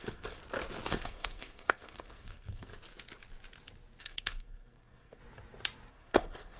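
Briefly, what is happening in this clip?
Cellophane shrink-wrap being cut with a box cutter and torn off trading card boxes: irregular bursts of plastic tearing and crinkling, with scattered clicks as the cardboard box flaps are opened.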